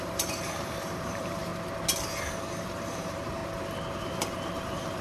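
Mustard gravy with rohu fish boiling steadily in a metal kadai on a gas flame, with a faint steady hum underneath. A metal spatula clicks against the pan three times, the loudest about two seconds in.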